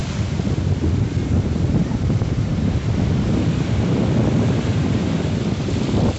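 Strong wind buffeting the microphone: a loud, unsteady low rumble with no break.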